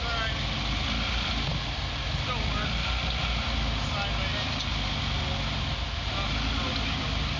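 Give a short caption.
Off-road Jeep engine running steadily, with onlookers' voices talking over it.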